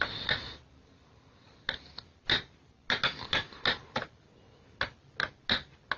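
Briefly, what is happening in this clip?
A utensil stirring a mash of banana, milk powder and rose water in a small bowl.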